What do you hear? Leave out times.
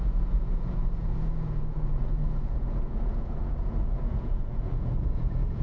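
2015 Corvette Stingray Z51's 6.2-litre LT1 V8, heard from inside the cabin, its note falling steadily as the car slows with the revs dropping, over a constant low road rumble.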